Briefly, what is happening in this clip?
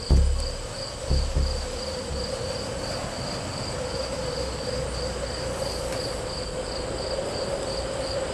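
Crickets chirping in a steady pulsing trill over a low held hum.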